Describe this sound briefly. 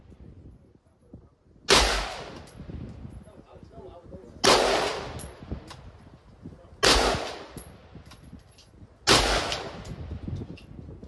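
Seven shots from a scoped AR-style rifle fired one at a time.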